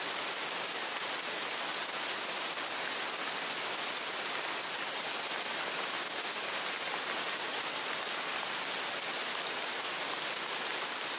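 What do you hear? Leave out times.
Steady rain ambience: a continuous, even hiss of rain falling, with no change in level.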